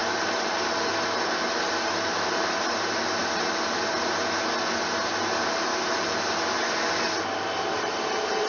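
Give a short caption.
Metal lathe running under power feed while turning a mild steel ring: a steady gear whine with a cutting hiss.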